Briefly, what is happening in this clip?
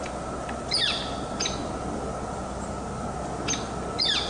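Woodpecker calling.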